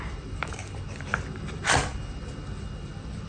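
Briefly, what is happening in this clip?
Several sharp clicks and taps of a kitchen knife as slices are cut from a block of butter and laid in a ceramic baking dish.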